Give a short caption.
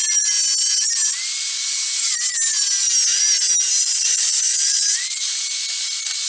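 Angle grinder with a cutting disc cutting a slot into a bent steel plate: a loud, steady hiss with a high whine that wanders and dips in pitch as the disc takes load.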